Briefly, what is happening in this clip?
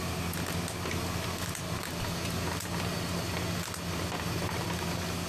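Kitchen scissors snipping and cracking through the shells of steamed king crab legs: a string of irregular sharp clicks and crunches. Under them runs a steady low machine hum.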